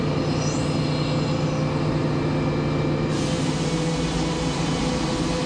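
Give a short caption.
A B. H. Payne 56-inch circular sawmill blade spins free over the steady drone of the mill's power unit.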